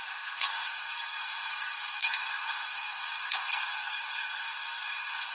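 Three sharp clicks, about a second and a half apart, as fingers handle and bend the carved wax petals of a candle. A steady hiss runs underneath.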